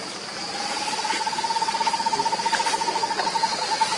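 A long, steady trilling call, finely pulsed at one pitch, starting about half a second in, over a faint steady high insect drone.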